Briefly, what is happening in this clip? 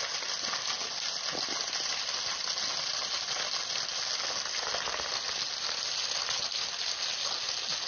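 Thin waterfall splashing onto rocks: a steady hiss of falling water.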